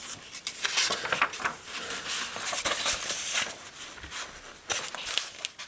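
Paper rustling as a hand handles a score pad's sheets, in irregular swishes with small clicks and taps.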